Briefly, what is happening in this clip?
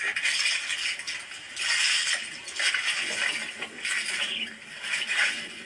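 Light water splashing with small clinks, in short irregular bursts.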